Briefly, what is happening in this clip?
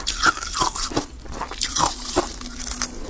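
Thin balloon ice being bitten and chewed: a dense, continuous run of crisp cracking and crunching.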